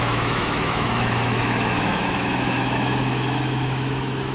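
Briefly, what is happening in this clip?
Diesel engine of a large intercity coach running at a steady note as it passes close by, with tyre and road noise.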